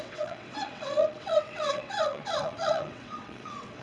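Alaskan Noble Companion Dog puppies crying: a quick run of about ten short, high-pitched cries that bend down in pitch, then trailing off in the last second.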